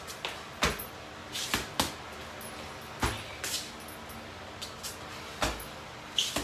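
Gloved punches and kicks striking an Everlast heavy punching bag: a run of sharp thuds, irregularly spaced, some landing in quick combinations of two or three.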